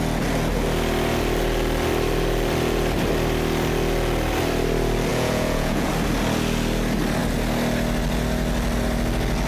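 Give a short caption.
Competition car-audio subwoofer system in a full-size SUV playing heavy bass, heard from outside the vehicle: loud, steady low tones that shift pitch a couple of times.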